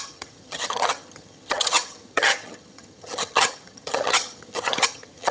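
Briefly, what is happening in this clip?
Crinkle cutter's wavy metal blade pressed through raw carrot on a plastic cutting board.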